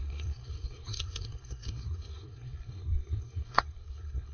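A macaque chewing and biting into the flesh of a yellow fruit, with small wet clicks and smacks, and one sharp click about three-quarters of the way through. A low rumble runs underneath.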